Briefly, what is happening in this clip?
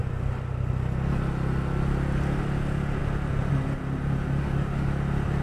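TVS Ronin 225cc single-cylinder motorcycle engine running steadily while riding at speed.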